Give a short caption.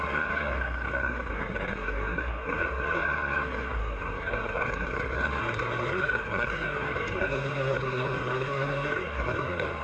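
2017 Honda CRF450R's single-cylinder four-stroke engine heard from on board while riding, its pitch repeatedly rising under throttle and dropping at each shift or roll-off.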